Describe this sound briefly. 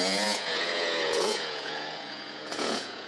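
Kawasaki KX65's small two-stroke single-cylinder engine revving as the dirt bike is ridden, its pitch climbing in rising whines and dropping again several times, growing louder and fainter as the bike comes and goes.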